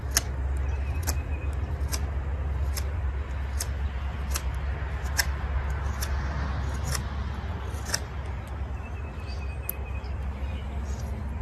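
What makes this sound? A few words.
knife whittling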